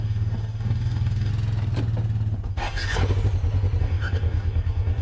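Off-road vehicle engines idling: a steady hum, then a clack about three seconds in, after which the idle turns to a rapid, even putter.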